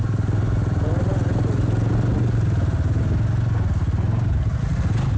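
An engine running steadily, loud and close, with a low, fast-pulsing hum.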